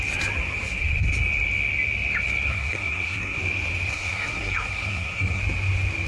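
A steady high-pitched insect drone, with a few short falling chirps about two and four seconds in, over a low rumble and scattered light clicks.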